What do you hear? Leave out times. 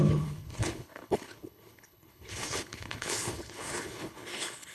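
Footsteps and rustling through low plants and gravel.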